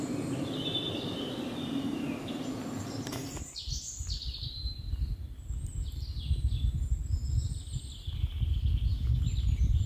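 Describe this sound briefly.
Woodland songbirds singing, several birds chirping and trilling at once over a steady low background hum.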